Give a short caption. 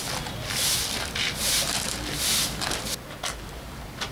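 Short-handled broom sweeping bare earth.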